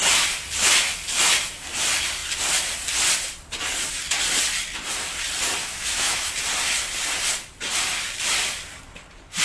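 Boiled wheat grain rasping and swishing in a wooden-rimmed sieve as it is shaken and worked through by hand, sifting out small seeds and grit. The strokes come in a steady rhythm, then near the end turn quicker and louder, about five a second.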